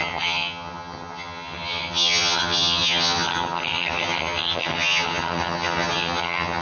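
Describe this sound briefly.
Soft whispering throughout, in short breathy phrases with no words clear enough to make out.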